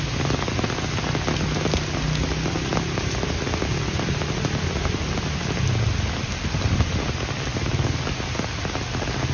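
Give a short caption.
Steady rain falling on a brick path, grass and broad tropical leaves.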